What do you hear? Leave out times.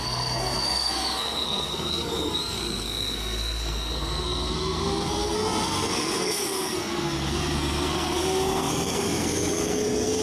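Road traffic passing close by: cars and heavy trucks drive past one after another. The low rumble swells and fades with each vehicle, with a high whine and engine tones that rise and fall.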